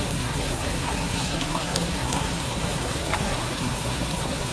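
Water trickling and dripping around an inflatable kayak moving on the river, with scattered small plinks and one clearer plink near the end, over a steady low rumble.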